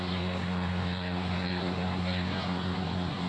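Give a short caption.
Tennis balls struck by a racket or bouncing on a hard court.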